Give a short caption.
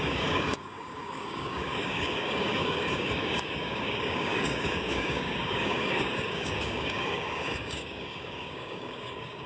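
Freight train of grain hopper wagons rolling past at close range, with a steady, loud rumble of wheels on the rails.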